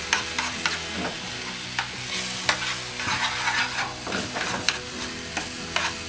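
A spoon stirring and scraping morcilla mixture of blood, rice and onion in a frying pan over a wood fire, clacking against the pan a few times a second, with two louder clacks near the end. Steady sizzling of the mixture frying in its own fat runs underneath.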